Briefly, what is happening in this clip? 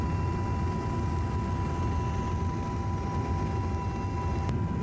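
Cabin noise of an Airbus H175 twin-turbine helicopter in cruise flight: a loud, steady low drone with a constant high whine over it.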